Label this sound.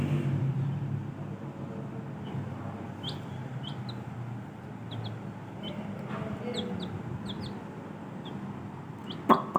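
chick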